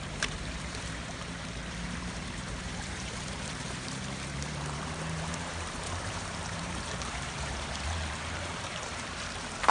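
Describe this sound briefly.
Shallow spring-fed stream running and trickling steadily over rocks.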